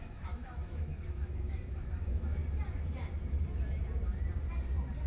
Hongkou District, Shanghai - Line 10 (Shanghai Metro)
from Siping Road Station to Tiantong Road Station, Binaural recording, Zoom H6+ Soundman OKM II
Hongkou, Shanghai, China